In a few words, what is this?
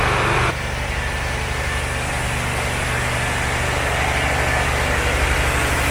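machinery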